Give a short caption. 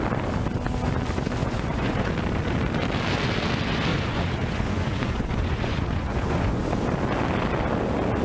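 Camera drone's motors and propellers heard from its own onboard microphone: a steady buzzing hum with wind rushing over the microphone, swelling loudly several times.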